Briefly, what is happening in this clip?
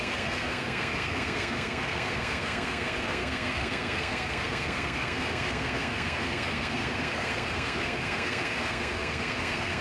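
Indian Railways freight train of open-top box wagons rolling steadily past on broad-gauge track: a continuous rumble of wagon wheels on the rails with a steady high hiss over it.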